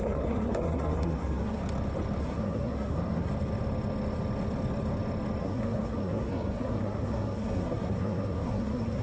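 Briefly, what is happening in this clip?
The Caterpillar C13 diesel of an MCI D4500CL coach, heard from inside the bus, idling with a steady, even hum.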